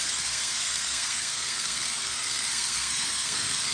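Steady hiss of a pot of chicken stew cooking over low heat on the stove, the seared chicken steaming under layered vegetables.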